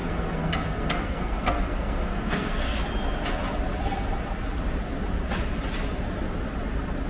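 Steady low rumble with sharp metallic clanks from a replenishment-at-sea highline rig hauling a cargo pallet into a carrier's hangar bay. The clanks come in a cluster over the first three seconds and twice more about six seconds in.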